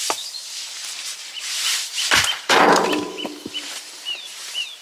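An axe chopping firewood on a chopping block: two sharp strikes into wood in quick succession about two and a half seconds in, the second louder and followed by a short ringing rattle. Small birds chirp in the background.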